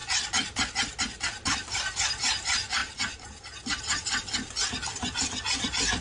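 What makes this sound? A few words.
whisk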